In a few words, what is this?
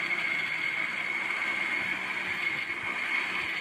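blender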